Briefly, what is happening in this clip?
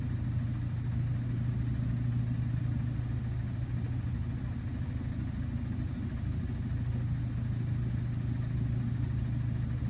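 Steady low hum from a running machine, unchanging throughout.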